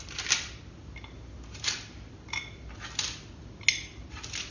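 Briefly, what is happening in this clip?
Hardened chocolate-coated Wheaties clusters being picked off a tray one at a time and set on a plate.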